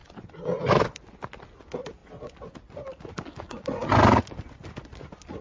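Zebra calling: two loud, harsh, horse-like calls, one about a second in and one about four seconds in, with fainter sounds between them.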